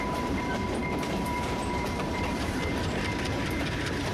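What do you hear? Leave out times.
Freight cars (tank cars and covered hoppers) rolling past at close range, their wheels clicking over the rail joints in a steady loud clatter.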